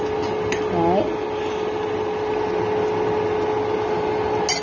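Steady kitchen hum with a constant tone, over a pot of stew cooking. A few light clicks come in the first second, and a quick cluster of sharp clicks comes near the end.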